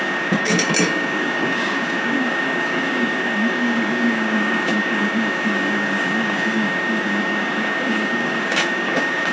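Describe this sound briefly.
Steady microphone hiss with a thin high whine, broken by scattered small clicks and taps from something being handled.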